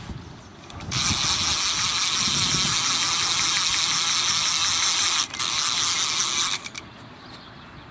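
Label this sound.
fishing reel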